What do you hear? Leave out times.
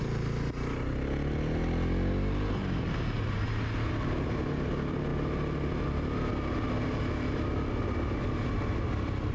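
Suzuki GSX-S125's single-cylinder four-stroke engine running as the motorcycle rides at town speed, heard from the bike over a steady rumble.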